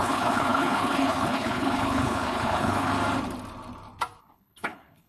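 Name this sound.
sewing machine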